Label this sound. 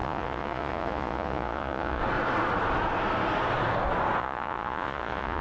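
traffic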